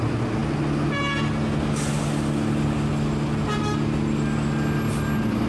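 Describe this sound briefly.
City street traffic noise from buses and cars, with car horns honking several times.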